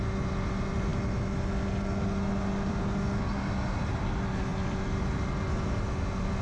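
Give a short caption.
Kawasaki ZX-6R inline-four sport bike engine running under way at a steady cruising speed, its pitch holding nearly level, over a steady rush of noise.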